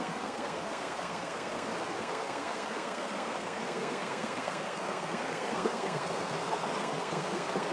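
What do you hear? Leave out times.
Shallow, rocky creek rushing and splashing over rock ledges in small rapids: a steady, unbroken sound of running water.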